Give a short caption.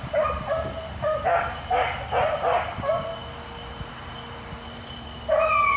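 Beagles baying in quick runs of short, overlapping yelps, the sound of hounds giving voice on a scent trail.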